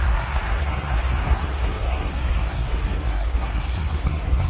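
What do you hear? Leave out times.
Airbus A330-900 airliner's Rolls-Royce Trent 7000 turbofans spooling up to takeoff thrust.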